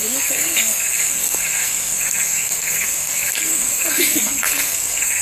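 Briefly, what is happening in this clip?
Tropical forest insects.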